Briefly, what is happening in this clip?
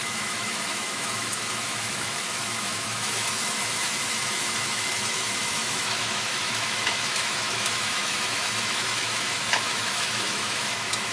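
Vegetables stir-frying in a nonstick frying pan.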